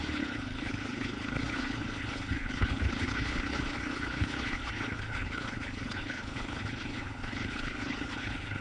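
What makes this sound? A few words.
ATV engine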